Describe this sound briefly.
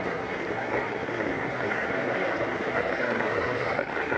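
G scale model trains running: steady motor and gear whirring with wheels rolling along the track as one train passes another on the next track.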